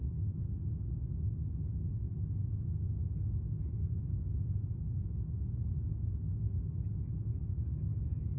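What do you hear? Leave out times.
Cabin noise inside an Airbus A350-900 during takeoff: its Rolls-Royce Trent XWB engines at takeoff power, a loud, steady, deep rumble as the jet leaves the runway and climbs.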